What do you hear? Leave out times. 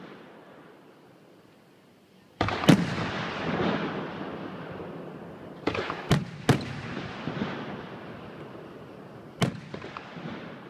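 Aerial fireworks shells going off close by.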